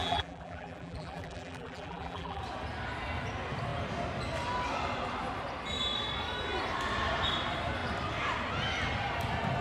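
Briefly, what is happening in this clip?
A basketball being dribbled on a hardwood gym court, with voices of players and spectators echoing in the hall and several short high squeaks scattered through.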